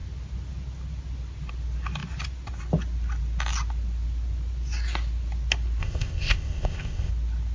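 Pages of a small paperback artbook being handled and turned: soft paper rustles and light clicks, scattered through the second half, over a low steady hum.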